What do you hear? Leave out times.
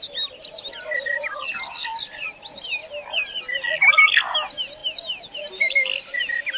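Bushveld ambience at dusk.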